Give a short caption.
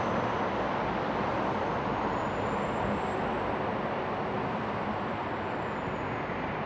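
Boeing 777F freighter's GE90 jet engines running at taxi power as it taxis: a steady rushing roar with a faint high whine that rises and falls.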